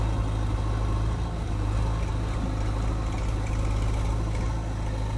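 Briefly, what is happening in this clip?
Eicher 551 tractor's diesel engine idling steadily.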